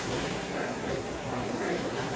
Colombian Airport Food Court Quad
Colombian Food Court in Airport Quad, Recorded with Zoom H3-VR
Ambience, Court, Crowds, Dishes, Food, Indoors, Restaurants, Walla